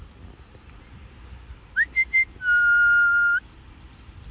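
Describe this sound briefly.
A person whistling a series of short phrases.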